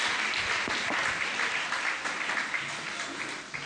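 Congregation applauding with many overlapping hand claps, the clapping gradually dying away.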